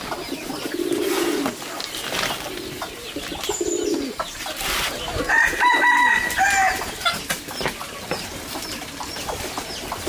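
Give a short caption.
Farmyard birds: doves cooing in short low phrases, and chickens calling.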